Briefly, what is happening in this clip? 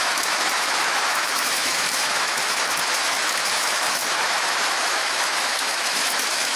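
Steady rushing noise of a bicycle riding along a paved path, tyres on asphalt and air rushing past, heard from a camera mounted on the bike.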